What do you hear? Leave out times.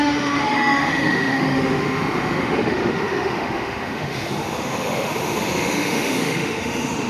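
Fire engine's air horns sounding in long held blasts, each slowly sliding down in pitch.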